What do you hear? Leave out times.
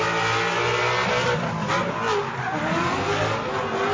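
Ford Mustang drift car's engine revving hard, its pitch rising and falling again and again as the throttle is worked through the slide. The tyres squeal and skid under it as the rear wheels spin and smoke.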